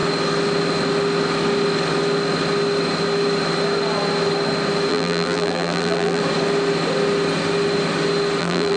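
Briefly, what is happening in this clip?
CNC lathe turning solid brass stock into a 1/2" smooth-bore fountain jet: a steady machine whine with several held tones.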